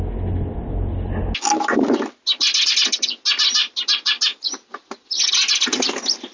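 Myna giving loud, harsh rasping calls in a string of bursts, starting about a second in after a low hum and stopping shortly before the end.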